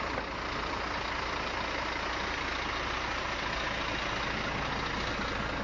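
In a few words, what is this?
engine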